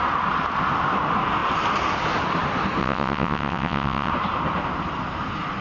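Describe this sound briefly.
Steam locomotive hauling a train of passenger coaches, running past with a steady rushing sound of the engine working.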